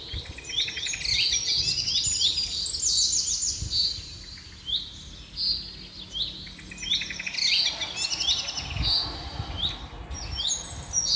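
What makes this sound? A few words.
bird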